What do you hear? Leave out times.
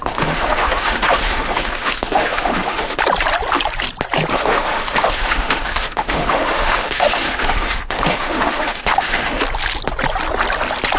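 River water rushing and splashing in a steady, dense wash full of fine spattering crackle.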